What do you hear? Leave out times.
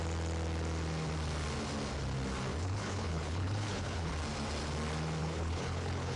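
Car engine running loud and held at about 2,500 to 3,000 rpm, its low note shifting slightly up and down.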